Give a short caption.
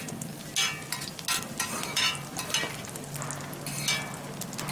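Egg and bacon sizzling on a large flat griddle, with a metal spatula clicking and scraping against the pan surface.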